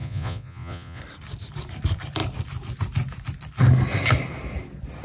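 Fillet knife cutting and scraping through a raw shark fillet on a plastic cutting board as the bloodline is trimmed out: faint, irregular scratching and small clicks, a little louder around four seconds in.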